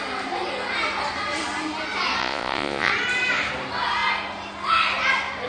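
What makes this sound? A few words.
children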